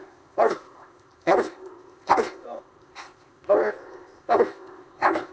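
Cane Corso barking on cue: a run of about seven loud, sharp barks just under a second apart, with a slightly longer gap near the middle.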